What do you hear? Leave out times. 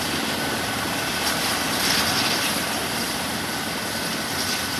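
Airbus EC135 rescue helicopter's twin turbine engines and rotor running steadily on the ground after landing, a constant rush with a thin, steady high whine.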